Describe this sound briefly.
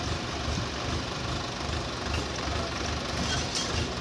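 Tractor diesel engines running at idle.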